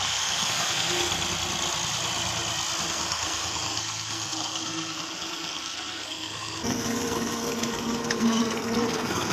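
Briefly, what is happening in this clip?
Diesel farm tractor engine running as the tractor is driven along a dirt track.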